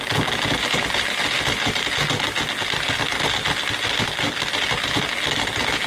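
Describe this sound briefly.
Magic Bullet personal blender running in three long bursts.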